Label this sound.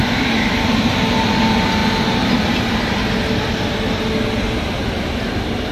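electric locomotive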